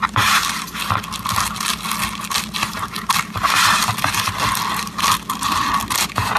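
Scissors cutting through plastic bubble wrap: irregular sharp snips and crackles as the blades go through the film, over the crinkling rustle of the sheet being handled.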